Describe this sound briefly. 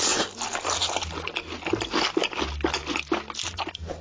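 Crispy battered fried chicken drumstick being bitten and chewed: many sharp, rapid crunches of the breading one after another.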